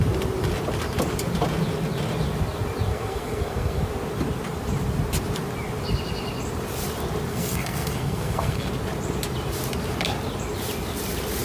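Honey bee swarm buzzing in a steady hum, with a few faint clicks.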